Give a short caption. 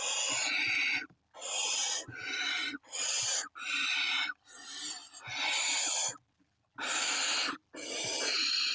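Barn owl chicks giving harsh, rasping hiss calls.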